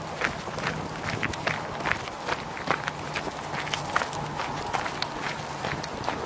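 Footsteps crunching on a gravel road, a person and two small leashed dogs walking, in quick irregular crunches of a few a second over a faint steady low hum.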